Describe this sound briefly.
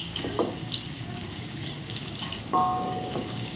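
Battered banana fritters frying in hot oil: a steady sizzle with scattered crackles, plus occasional knocks and brief clinks.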